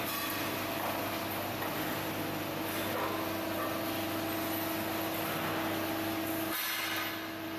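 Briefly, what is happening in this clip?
Laser welding machine switched on and idling: a steady hum and fan-like whir from its cooling unit.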